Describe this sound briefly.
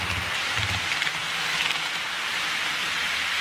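HO scale model trains running on Kato Unitrack: a steady, dense rattle of metal wheels rolling on the rails, made of many rapid clicks.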